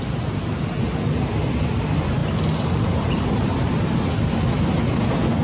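Wind buffeting the microphone: a steady, rumbling rush of noise that grows slightly louder, with no monkey calls.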